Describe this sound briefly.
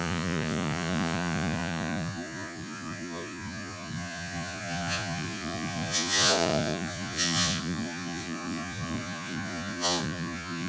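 Water spinach stir-frying in a wet wok, sizzling steadily, while a metal ladle scrapes and clinks against the wok.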